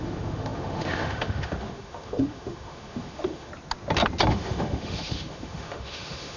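A low steady mechanical hum that fades out about one and a half seconds in, then a few scattered knocks and taps in the boat, the loudest cluster about four seconds in.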